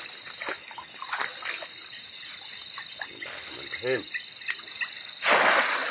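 Night chorus of crickets and other insects, a steady high buzz with an even pulsing, with frogs croaking twice. About five seconds in comes a brief rush of noise.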